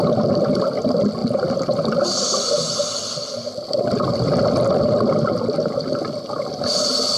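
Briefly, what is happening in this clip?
Scuba diver breathing through a regulator, heard underwater.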